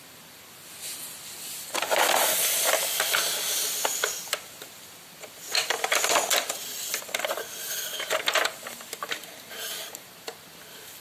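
Plastic toy fire truck being handled and moved on the floor: a run of plastic clicks, knocks and rattles in clusters, starting about two seconds in and dying away near the end.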